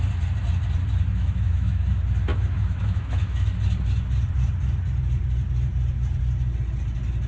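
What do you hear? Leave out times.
Dodge R/T's V8 idling steadily with a low, even exhaust note.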